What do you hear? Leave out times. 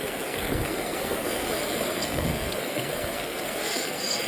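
Sea water washing against shoreline rocks.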